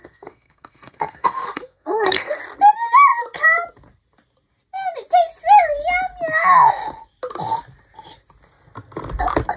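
A girl's high-pitched, squeaky, chipmunk-like pretend voice babbling without clear words, in two swooping phrases.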